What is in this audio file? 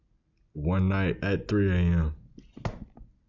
Sound effects > Human sounds and actions
one night at 3am